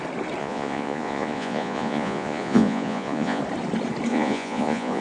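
Water flowing steadily as floodwater drains out of a pond through a channel.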